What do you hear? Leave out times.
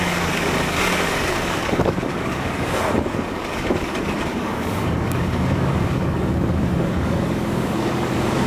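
Ford Mustang GT's V8 engine and road noise heard from inside the cabin while driving, the engine note holding steady for stretches and shifting in pitch.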